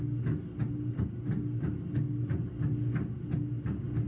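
Mechanical riding horse running: a low motor hum that pulses in time with its rocking, with a sharp click about three times a second.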